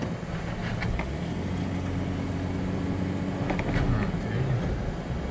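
Cabin noise of a 4x4 driving on beach sand: a steady low engine drone that holds an extra steady note from about one and a half seconds in until just past four, with a few light rattles.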